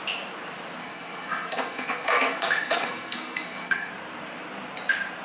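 Raw egg and chopped onion mixture being whisked in a glass bowl: a utensil clinks and scrapes against the glass in irregular strokes, some clinks ringing briefly, with short pauses between bouts.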